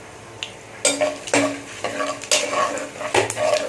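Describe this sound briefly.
Steel ladle scraping and knocking against a nonstick kadai as whole spices are stirred in hot coconut oil, with small sharp crackles from the spices frying.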